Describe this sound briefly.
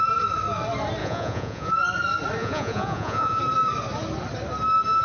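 A vehicle horn honking.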